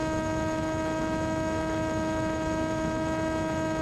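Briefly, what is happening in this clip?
RC airplane's motor and propeller running steadily, heard from the onboard camera.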